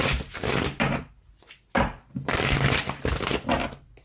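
A deck of tarot cards being shuffled by hand in three papery bursts: about a second at the start, a short one near the middle, and a longer run in the second half.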